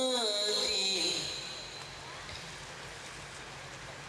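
Qasidah singing over a sound system: a voice holds a note and then slides down, ending about a second in. A pause of steady low background noise follows.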